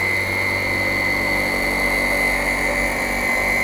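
CNC machining center running, a steady mechanical drone with a low hum and a high steady whine.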